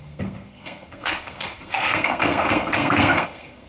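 Paint roller on an extension pole rolling and scraping with paint for about a second and a half, then a single sharp knock near the end.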